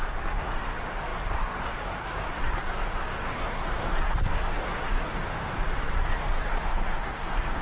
Light snowfall adds to the pile already on the ground. Snowflakes and birds, followed by moving supplies between two vehicles and shovelling a path. Stereo mic (Audio-Technica, AT-822), recorded via Sony MD (MZ-NF810, pre-amp) and Tascam DR-60DmkII.